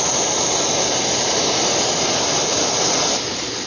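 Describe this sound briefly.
Coleman liquid-gasoline camp stove burning with a steady hiss under a kettle.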